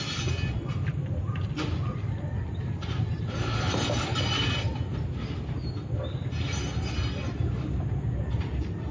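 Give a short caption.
Lengths of coco lumber dropped onto a pile of timber.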